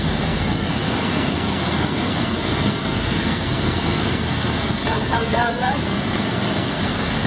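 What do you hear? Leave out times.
Loud, steady in-cockpit drone of a SportCruiser light-sport aircraft's piston engine and propeller with wind noise, heard from the cabin on approach.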